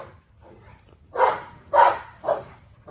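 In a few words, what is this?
dog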